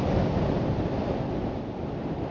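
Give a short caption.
Strong blizzard wind buffeting the camera microphone with a steady rumbling roar.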